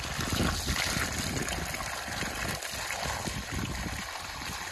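Running water from a garden hose pouring into a stainless steel colander of vegetables and greens while hands rub them clean, a steady splashing rush.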